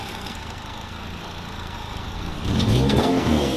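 Acura RSX's K24 four-cylinder engine idling steadily, then revved once about three seconds in, its pitch rising and falling back. The engine is being run to check the charging system, and the alternator is found to be going bad.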